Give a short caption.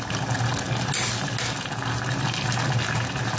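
Metal ladle stirring and scraping a stainless-steel pot of bamboo shoots and tofu simmering in coconut milk, over a steady low hum. Scattered sharp clinks of the ladle against the pot.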